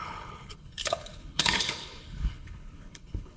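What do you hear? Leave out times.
Metal hand tools, locking pliers among them, clanking and clinking against the axle and suspension parts: several sharp metallic knocks, a few ringing briefly.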